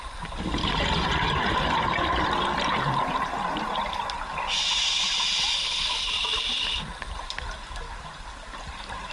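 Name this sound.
scuba regulator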